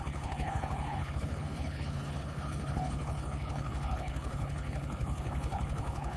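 Eicher 242 tractor's single-cylinder diesel engine running hard under full load, a steady rapid beat, as it pulls against an SUV on a tow rope with its rear wheels spinning in loose dirt.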